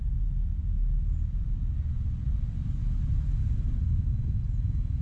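Steady low rumble of wind buffeting the microphone of a head-worn camera. No other clear sound stands out.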